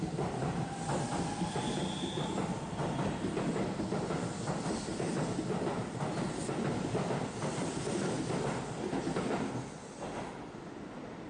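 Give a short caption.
Keihan 3000-series electric train pulling out. Its motor whine rises steadily in pitch as it picks up speed.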